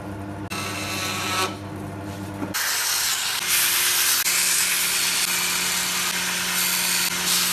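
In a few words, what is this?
power tools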